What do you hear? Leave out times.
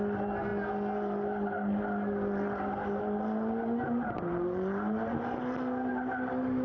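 Mitsubishi Lancer Evo's turbocharged four-cylinder engine held at steady high revs as the car spins continuous donuts, tyres skidding and squealing on the tarmac.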